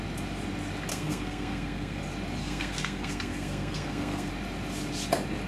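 Steady low machine hum with a few light clinks of a utensil against a steel stockpot, the sharpest about five seconds in.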